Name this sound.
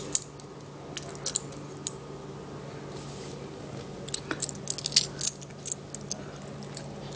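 clicks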